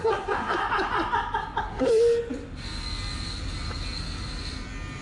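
Men laughing, then a short loud tone, then an electric hair clipper switching on about three seconds in and running with a steady buzz.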